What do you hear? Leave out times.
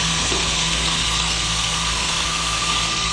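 NEJE Max 4 laser engraver running an engraving job: the cooling fans on the E80 laser head whir steadily, with a thin steady whine above a low hum.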